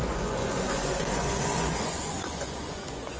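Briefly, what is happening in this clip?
Forklift engine cover being raised: a low rumble of handling.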